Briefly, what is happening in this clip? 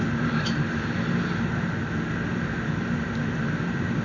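Steady droning background noise with a constant low hum.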